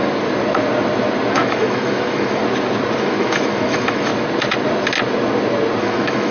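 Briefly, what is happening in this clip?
Phillips screwdriver turning small screws into a Toshiba Satellite C650's plastic screen bezel: scattered light clicks and ticks.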